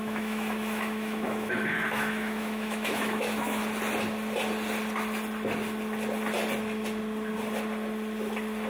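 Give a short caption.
A steady electrical hum, with scattered light clicks and knocks as a leather bridle and its buckles are handled and fitted on a horse's head.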